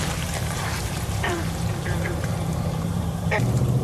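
Two short animal calls, each falling in pitch, about two seconds apart, over a steady low hum that gets louder near the end.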